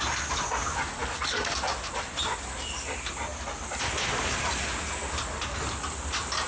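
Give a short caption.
Two Presa Canario dogs moving about close by: scattered clicks and shuffles.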